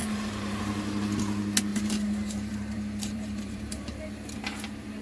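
Hot air rework station's blower running with a steady pitched hum, with a few faint light clicks.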